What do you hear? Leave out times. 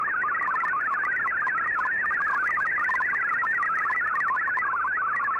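Shortwave MFSK digital-mode data signal from an Icom IC-R8600 receiver: a steady warble of rapidly hopping tones that carries text being decoded as it is received.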